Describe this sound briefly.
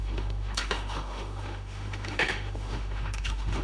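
Close-miked biting and chewing of crunchy raw vegetables (fresh romaine lettuce leaves and a carrot stick), with sharp crunches at each bite and wet mouth sounds between. A steady low hum runs underneath.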